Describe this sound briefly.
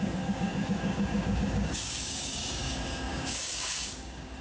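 Norfolk Southern diesel locomotives running steadily as they pass, hauling a train of autorack cars.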